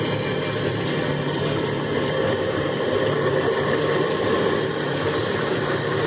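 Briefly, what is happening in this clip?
Steady rumble and rushing noise inside a theme-park submarine cabin during its simulated dive, with no distinct events.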